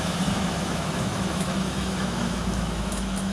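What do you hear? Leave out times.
Diesel engine of a Kobelco hydraulic excavator running with a steady drone.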